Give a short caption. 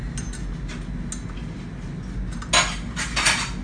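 Light metallic clinks and rattles of a bicycle crank, chainring and Allen key being handled.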